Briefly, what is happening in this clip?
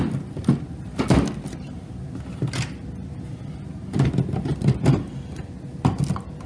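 Light scattered clicks and knocks.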